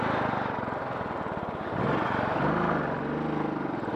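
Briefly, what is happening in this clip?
Royal Enfield single-cylinder motorcycle engine pulling in low gear over rough rocky ground, its revs rising and falling.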